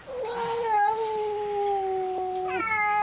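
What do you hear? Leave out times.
Domestic cat yowling: three long, drawn-out calls.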